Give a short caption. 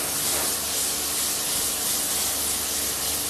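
Kärcher electric pressure washer running, its jet hissing steadily as it sprays a metal-framed garden chair, over the steady hum of the pump motor.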